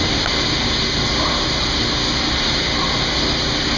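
Steady noise of a submerged E/One 1-horsepower grinder pump running in a test tank as it grinds a cotton t-shirt, with one sharp click about half a second in.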